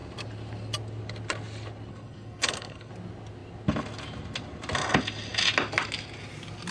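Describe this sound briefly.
Vintage Magnavox console record changer cycling between records: scattered clicks and clunks from the changer mechanism over a low steady hum.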